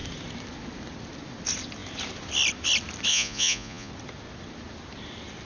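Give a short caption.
Eastern bluebirds bathing in a shallow bird bath, fluttering their wings in the water.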